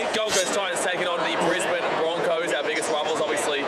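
A man talking close to the microphone.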